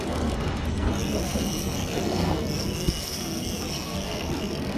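Wind buffeting the microphone, a steady low rumble, with one short click about three seconds in.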